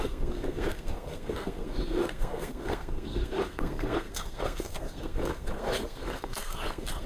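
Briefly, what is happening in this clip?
A person biting and chewing soft white ice coated in matcha green-tea powder: many crisp crunches in quick, irregular succession throughout.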